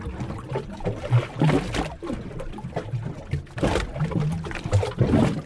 Kuopio, Suomi, Matkustajasatama - The waves hit the bay of Kuopio (Sataman laitureihin iskeytyvät korkeat aallot)
Recorder this moment in the middle of June, as the waves hit the Pier at the harbour of Kuopio
Zoom H4n in hand.